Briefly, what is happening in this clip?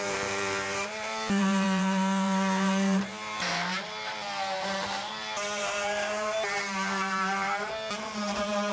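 Short bursts of a cordless drill-driver backing out screws, with clicks and knocks of handling, one burst winding up in pitch.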